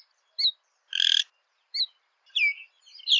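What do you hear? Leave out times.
Common myna singing: a varied string of whistles, sharp falling notes and harsh chatters, with quick rapid-fire series of repeated notes, broken by short pauses.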